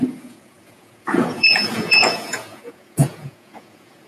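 Handling noise near the lectern microphone: a rustle with two short metallic clinks about half a second apart, then a soft knock near the end.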